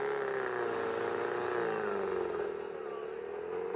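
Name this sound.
car engine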